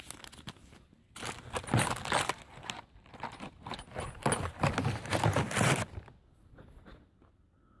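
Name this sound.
crinkling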